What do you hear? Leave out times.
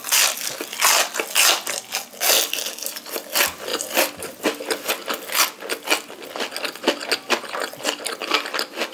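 Close-miked ASMR eating: a person biting and chewing crunchy food.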